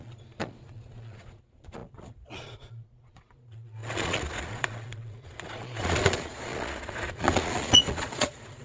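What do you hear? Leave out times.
Loose scrap clattering and crashing as it is handled, in a run of separate noisy bursts with short pauses between, over a faint low steady hum.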